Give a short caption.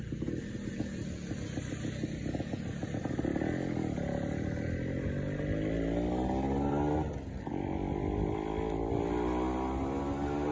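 Yamaha RX135 two-stroke single-cylinder engine pulling away and accelerating up through the gears.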